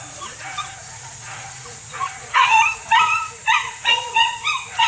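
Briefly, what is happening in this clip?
Hunting dogs yelping while chasing wild boar.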